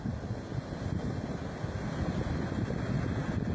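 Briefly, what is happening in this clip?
Surf breaking and washing up a sandy beach, with wind buffeting the microphone.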